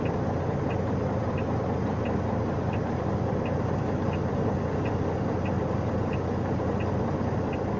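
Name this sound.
vehicle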